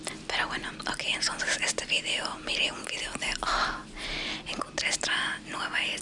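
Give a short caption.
A woman whispering in Spanish close to the microphone.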